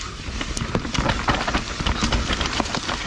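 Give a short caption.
Mountain bike riding down a rough trail: tyres on dirt and roots and the bike rattling and knocking over the bumps, under a heavy rumble of wind on the microphone.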